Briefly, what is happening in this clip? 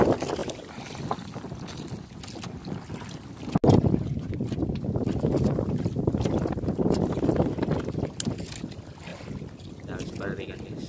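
Wind buffeting the microphone aboard a small outrigger fishing boat: an uneven rumble that swells and fades.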